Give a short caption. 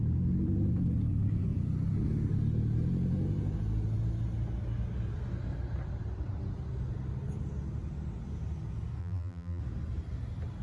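Cars passing at low speed one after another, their engines running low and steady.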